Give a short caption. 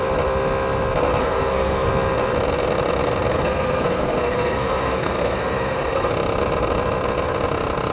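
Yamaha F1ZR's single-cylinder two-stroke engine running steadily while the motorcycle is ridden along, heard from on the bike.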